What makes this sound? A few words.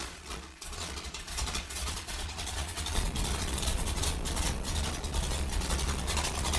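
car engine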